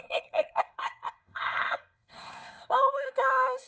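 A woman laughing hard: quick high-pitched giggles for about a second, then breathy, wheezy laughs, ending in a drawn-out high squeal.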